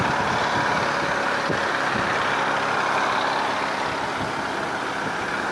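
A vehicle engine running steadily at a low, even level, with one small click about two seconds in.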